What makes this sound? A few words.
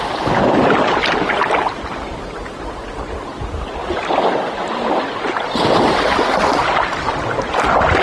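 sea waves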